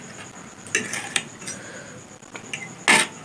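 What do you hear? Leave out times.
Metal fork and spoon clinking and scraping against a plate, in irregular clusters of sharp clicks with short pauses between, as the last noodles are gathered from the nearly empty plate.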